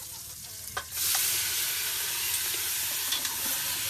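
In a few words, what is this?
sizzling food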